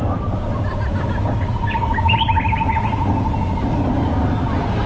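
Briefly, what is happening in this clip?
Roller coaster train rolling along its steel track, a steady low rumble.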